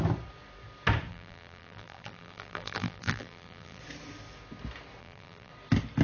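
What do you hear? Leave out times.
A few knocks and clicks of handling.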